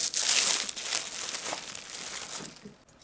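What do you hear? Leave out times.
Aluminium foil being torn and crinkled by hand, coming in two louder spells of rustling and crackling.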